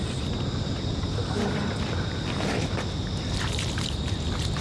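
Insects trilling in one steady, continuous high tone, with a few brief soft noises over it around the middle.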